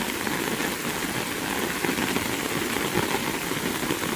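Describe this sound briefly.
Very heavy rain falling steadily, a dense even hiss.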